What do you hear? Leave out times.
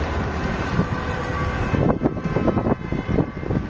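Several emergency vehicle sirens sounding at once over road traffic, as vehicles on an urgent blue-light run approach.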